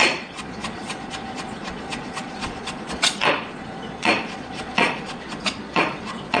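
Kitchen knife chopping parsley on a wooden cutting board: a run of quick light taps, then a series of sharper knocks of the blade against the board in the second half.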